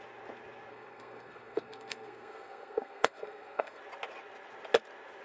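Light taps and knocks of thin black-faced panels being handled and set against a wooden box, with two sharper knocks about two and a half and four and a half seconds in, over a quiet room.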